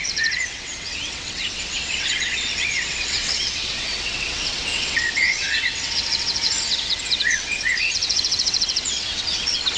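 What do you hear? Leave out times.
Woodland birdsong: several birds chirping and whistling.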